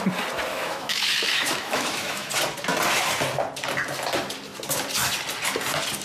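Dogs licking and eating from plastic bowls on a hard floor, with repeated short clicks, knocks and scrapes of the bowls and a plastic container moving on the floor.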